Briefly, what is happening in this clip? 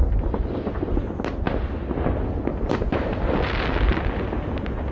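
Distant New Year's fireworks going off across a city: a steady low rumble of far-off bangs.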